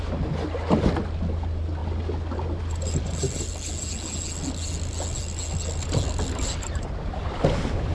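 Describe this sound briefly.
Baitcasting fishing reel being wound steadily during a tai-rubber retrieve, a mechanical whirr of its gears.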